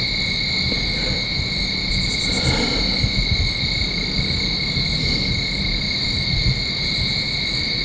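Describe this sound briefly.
Steady chorus of night insects such as crickets, a continuous high trilling that does not break.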